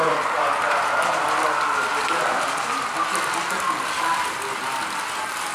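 American Flyer S-gauge model train running: a diesel locomotive pulling its freight cars along the track with a steady whirring, rolling rumble. A single sharp click comes about two seconds in.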